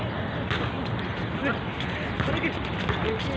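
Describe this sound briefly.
A basketball bouncing on a hard outdoor court during play.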